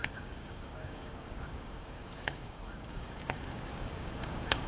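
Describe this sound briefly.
Small screwdriver clicking against the tiny screws and metal shield plate of an iPhone 4 as the cover screws are backed out: a handful of short, scattered clicks.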